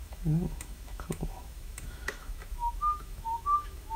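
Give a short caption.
A person whistling a short tune of about seven notes, the last one held a little longer. A few scattered sharp clicks come before it.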